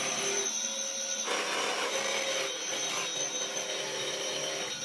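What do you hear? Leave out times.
Vertical milling machine cutting a steel block in the vise, with a steady high whine over the cutting noise and a couple of brief breaks.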